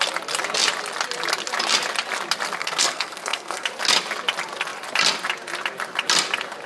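Crowd murmur and scattered clicks along a procession route, with a sharp strike that repeats steadily about once a second.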